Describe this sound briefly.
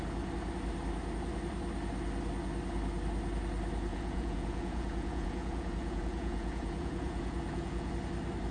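Hotpoint NSWR843C 8 kg front-loading washing machine on its spin, the drum turning at speed with the laundry pinned to its wall: a steady motor hum over a low drum rumble.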